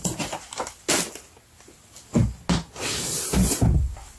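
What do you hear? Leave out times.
Gift-wrapped paper parcels rustling and crinkling as a hand rummages through a cardboard advent-calendar box.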